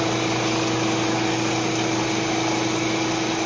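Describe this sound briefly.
Small CNC milling machine with a 3.7 kW AC spindle running a cut, coolant spraying onto the cutter.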